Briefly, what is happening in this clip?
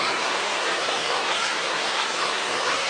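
Rocky mountain stream rushing over boulders and small waterfalls, a steady hiss of water.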